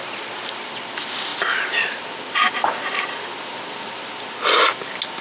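A steady, faint high-pitched whine or trill over low background hiss, with a metal spoon clinking lightly against a stainless steel stockpot a couple of times and one short louder scrape or clatter near the end.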